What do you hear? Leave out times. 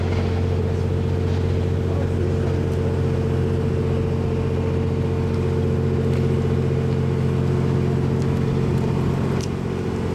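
Diesel generator engines of a standing Kiite 87 series (TWILIGHT EXPRESS Mizukaze) hybrid train idling: a steady low hum made of several constant tones.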